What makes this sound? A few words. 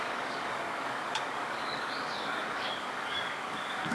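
bird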